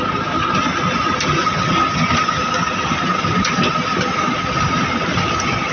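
Excavator engine running steadily: a low rumble with a thin, steady high tone over it and a few faint clicks.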